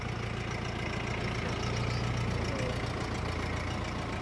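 Subaru Legacy estate's engine running steadily at low revs as the car slowly tows a loaded boat trailer, a constant low hum.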